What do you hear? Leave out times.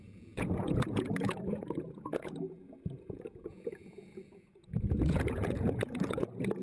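Water rushing and bubbling over a submerged camera housing as it is moved through lake water, coming in several loud surges with quieter stretches between.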